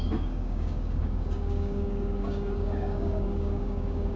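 Interior of a Charleroi light-rail tram in motion: a steady low rumble from the wheels on the track with a steady hum over it.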